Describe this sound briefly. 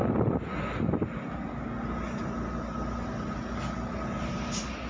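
Cargo truck's diesel engine running steadily under way, heard from inside the cab.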